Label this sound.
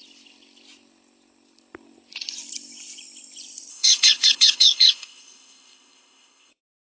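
parrot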